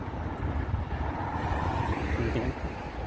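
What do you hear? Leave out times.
Road traffic, with cars driving past close by and the sound swelling as each one goes by. A steady low rumble of wind on the microphone runs underneath.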